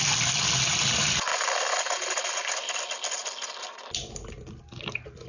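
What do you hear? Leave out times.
Bathroom sink faucet running into the basin as the hot water lines drain with the supply shut off.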